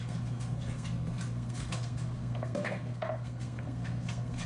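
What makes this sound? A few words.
sizzling food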